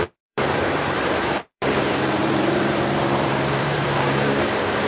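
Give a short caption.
Steady background hiss with a low hum, the even noise of a running fan or ventilation.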